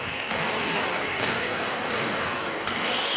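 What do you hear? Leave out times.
Basketball dribbled on a hardwood gym floor, with short high squeaks of shoes on the court and players' voices, all echoing in a large hall.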